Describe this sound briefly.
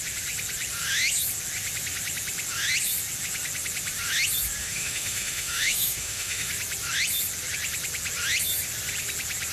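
Tsukutsukuboshi cicada (Meimuna opalifera) singing.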